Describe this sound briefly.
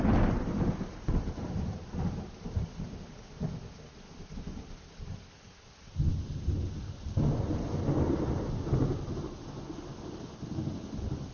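Thunderstorm: rain falling steadily throughout, with three rolls of thunder.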